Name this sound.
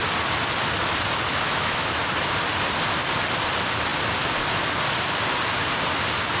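river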